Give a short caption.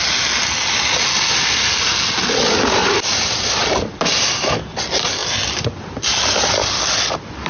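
Hand pressing and spreading a large sheet of bubbly green slime. An even fine crackle of air bubbles comes first.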